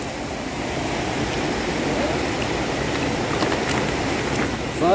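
Steady rushing of a fast, swollen muddy river running high. Near the end a person's voice starts and holds a long sung note.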